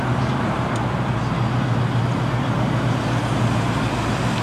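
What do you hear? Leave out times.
Cars driving past through a parking lot.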